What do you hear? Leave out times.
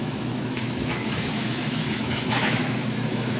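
EPE foam laminating and cutting machinery running with a steady hiss and a few short squeaks and clicks.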